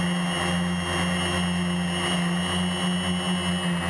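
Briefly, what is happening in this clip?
Electric motors and propellers of a Rotor Concept HPQ1 quadcopter, heard close up from its own onboard camera: a steady buzzing hum with a higher whine above it, wavering slightly with throttle.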